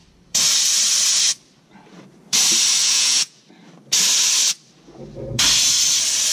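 Compressed air hissing from an air-hose blow gun in four short blasts, the last one longer, blowing dirt and sediment out of the engine's spark plug wells.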